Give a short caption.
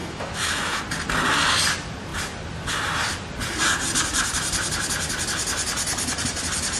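Felt-tip marker scratching back and forth across paper in quick, irregular coloring strokes, with short pauses between bursts.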